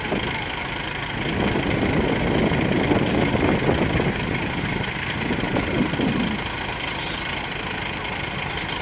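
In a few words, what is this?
diesel engine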